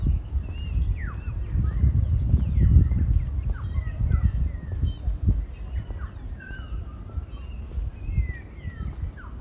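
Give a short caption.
Garden ambience of many birds calling in short, chirping notes throughout, over a steady high insect drone with short pulsing trills now and then.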